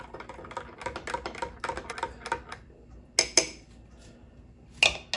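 Metal teaspoon stirring in a glass mug of milk, a quick run of light clinks against the glass, then two sharper clinks about three seconds in and two more near the end.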